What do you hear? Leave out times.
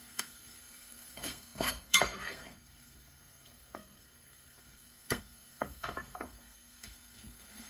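A metal ladle and spatula scraping and clinking against a cooking pan, with chopsticks tapping, while noodles and vegetables are lifted out and served onto a plate.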